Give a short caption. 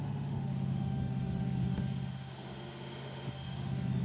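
A Jeep's engine revving and labouring as it drives through deep water, the note rising and falling with the throttle.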